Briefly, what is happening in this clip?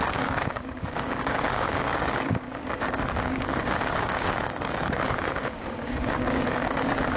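Bicycle riding over a rough dirt and gravel track, picked up by a camera on the handlebars.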